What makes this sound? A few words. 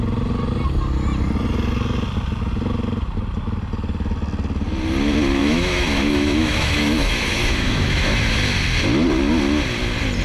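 motorcycle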